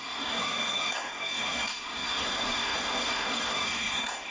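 Power Team hydraulic pump running steadily while it drives a ProTorc PTLC low-clearance hydraulic torque wrench on a 65 mm nut. Four sharp metallic clicks come as the wrench cycles: one at the start, one about a second in, one just after that, and one near the end.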